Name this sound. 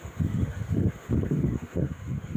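wind noise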